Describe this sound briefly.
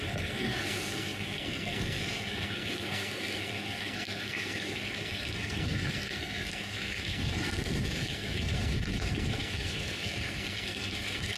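Water trickling steadily from a garden fountain, with a few low rumbles along the way.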